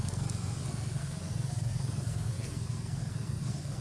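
A steady low rumble, with a few faint high clicks.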